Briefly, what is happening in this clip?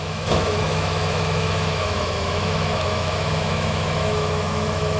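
Hitachi Zaxis 350 excavator's diesel engine and hydraulics working as it loads coal into a dump truck, the engine note rising and falling with each swing.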